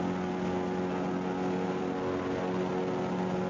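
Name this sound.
airboat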